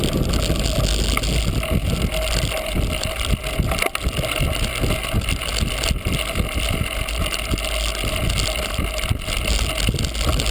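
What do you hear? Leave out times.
Cyclocross bicycle being ridden hard over rough race ground: a steady rush of tyre and drivetrain rattle mixed with wind buffeting the on-bike microphone.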